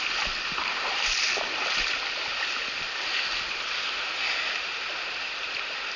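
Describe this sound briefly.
Shallow river running over a rocky riffle: a steady rush of flowing water.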